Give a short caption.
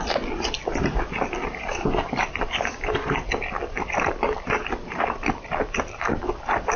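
Close-miked, faint mouth sounds of chewing sauce-glazed eel nigiri with the mouth closed.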